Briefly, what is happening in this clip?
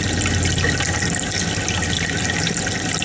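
Aquarium water bubbling and trickling steadily, with many small drips and splashes, over a faint low hum.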